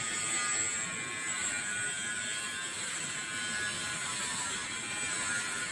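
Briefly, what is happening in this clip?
TIG welding arc buzzing steadily with a high whine.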